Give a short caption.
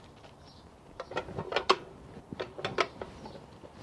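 Tortilla press being worked by hand: plastic sheets crinkling, and the press lid and handle clicking and clacking in a few short clusters as a ball of masa is pressed.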